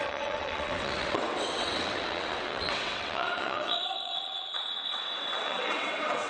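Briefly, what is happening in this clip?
Indoor hockey being played in a sports hall: repeated sharp knocks of sticks and ball striking, with players shouting, all echoing in the hall, and a few short high squeaks.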